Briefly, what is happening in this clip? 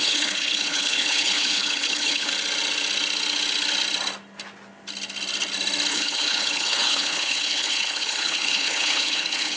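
Gouge cutting the outside of a spinning mimosa bowl blank on a wood lathe: a steady hiss of shavings over the lathe motor's hum.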